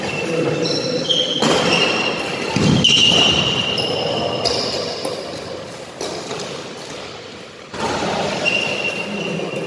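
Badminton play: sharp racket strikes on the shuttlecock and high squeaks of shoes on the court floor, with the loudest hit about three seconds in.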